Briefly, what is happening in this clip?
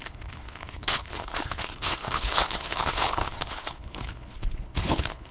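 Plastic trading-card pack wrapper crinkling and being torn open by hand.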